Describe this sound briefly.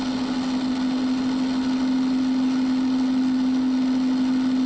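Drill press converted to a mill, spindle running at about 5,000 RPM as a blue nano-coated 2 mm end mill takes light passes of about a quarter millimetre through a hardened steel bolt head.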